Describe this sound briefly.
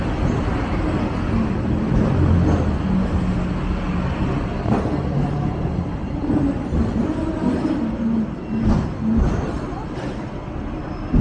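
Hong Kong double-decker tram running along the street, heard from on board: a steady low rumble of the motors and wheels on the rails.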